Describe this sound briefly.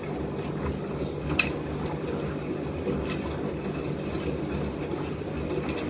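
AEG Öko-Lavamat 88840 front-loading washing machine in its fabric-softener rinse.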